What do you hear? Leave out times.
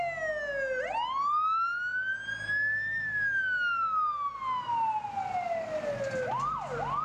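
Fire engine siren sounding as the truck sets off: two slow rising-and-falling wails.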